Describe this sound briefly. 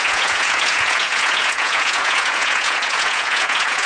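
Congregation applauding.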